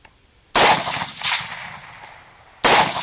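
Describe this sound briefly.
Three rifle shots from a suppressed 6.5 Grendel.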